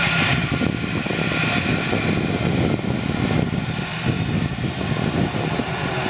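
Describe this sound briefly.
Jet engines of an Airbus A319 airliner running as it rolls down the runway after landing: a steady rumble and whine.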